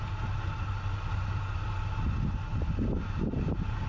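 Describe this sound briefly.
An off-road SUV's engine running steadily at low revs, a low hum.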